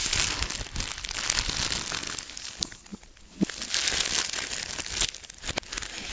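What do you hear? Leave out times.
Clear plastic shrink wrap being torn and peeled off a cardboard retail box, crinkling in several long surges.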